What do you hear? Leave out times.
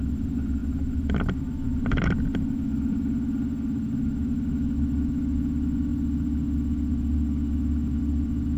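Car driving, heard from inside the cabin: a steady low rumble of engine and tyres on the road.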